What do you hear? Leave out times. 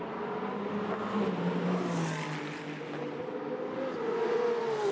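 Endurance race cars passing at speed, their engine notes sweeping in pitch as they go by.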